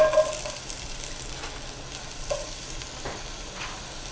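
Diced onion swept off a cutting board into a hot skillet, sizzling faintly as it lands, with a short ring from the pan at the start and a few light knocks.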